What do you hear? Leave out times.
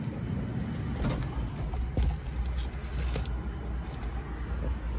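Steady low rumble of a car.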